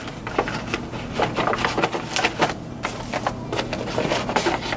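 Paper evidence-collection packets from a sexual-assault evidence kit rustling and crackling as they are handled and taken out of a cardboard kit box, with irregular light knocks.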